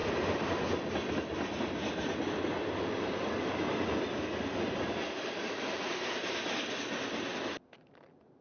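Freight train's tank cars and open-top hopper cars rolling past, a steady loud rumble with the wheels clacking over rail joints. It cuts off abruptly about seven and a half seconds in, leaving only a faint background.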